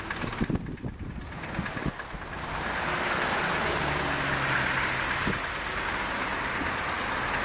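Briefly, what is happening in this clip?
Microcar M.go microcar's small diesel engine idling and pulling gently at low speed as the car is backed down trailer ramps, with a steady diesel clatter.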